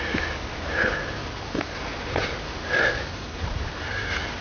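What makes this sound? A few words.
breathing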